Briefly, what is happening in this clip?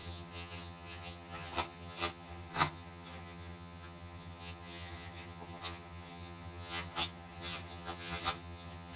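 A stack of 2017-18 Panini Hoops basketball trading cards being thumbed through by hand, one card at a time, with sharp snaps of card edges at irregular intervals. A steady low hum sits underneath.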